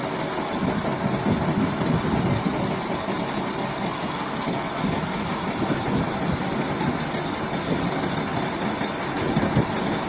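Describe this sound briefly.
Heavy truck diesel engine running steadily at idle, from a Volvo FM12 prime mover.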